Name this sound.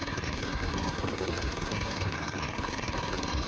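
engine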